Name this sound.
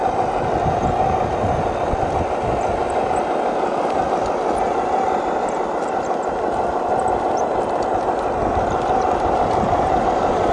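RC truck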